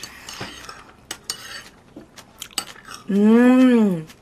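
Small clicks and clinks of a metal fork against a bowl while eating, then, about three seconds in, a closed-mouth "mmm" hum of about a second that rises and falls in pitch, the loudest sound.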